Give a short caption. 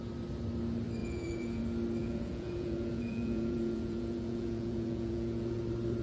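Hydraulic scrap metal baler running.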